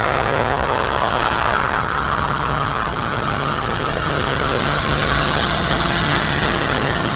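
Highway traffic going past close by: a steady, loud rush of tyre and engine noise as a box truck and cars pass.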